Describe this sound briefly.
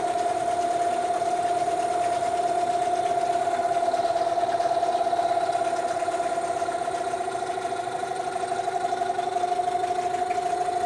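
Two-cylinder Hangkai outboard motor running in a test tank.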